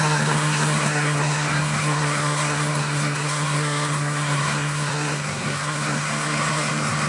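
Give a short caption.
A New Holland TM120 tractor's diesel engine running steadily as it pulls a Vicon RF 2235 round baler that is picking up and baling cut grass, the engine's steady hum mixed with the baler's mechanical clatter and rush.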